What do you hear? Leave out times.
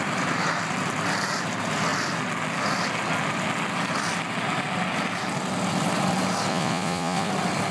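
A field of NASCAR stock cars' V8 engines idling together on pit road, a loud, steady, dense rumble.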